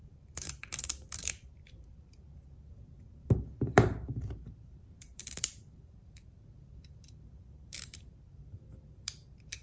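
Zirconium Metal Toys DZ Top D fidget being flicked by hand: its metal bars pivot and snap into place with scattered sharp clicks, the loudest pair of clacks about four seconds in.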